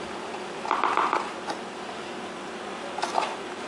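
Light clicks and taps from utensils and an ingredient box being handled while baking powder and baking soda are added to a stainless steel mixing bowl: a quick run of about four clicks about a second in, and a couple of fainter ones near the end.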